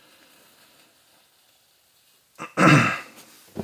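A man clears his throat once, about three seconds in, after a stretch of near quiet.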